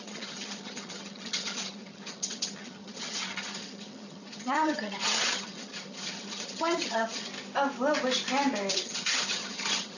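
A steady low hum, with soft, faint talking or laughter starting about five seconds in and again near the end.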